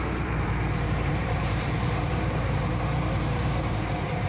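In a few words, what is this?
truck engine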